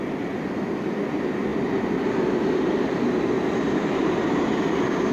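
New York City subway train approaching through the tunnel into an underground station: a steady rumble of wheels on rail that grows gradually louder.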